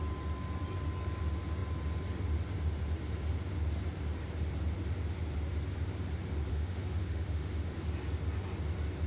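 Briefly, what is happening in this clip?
Steady low rumble of a stationary diesel train idling.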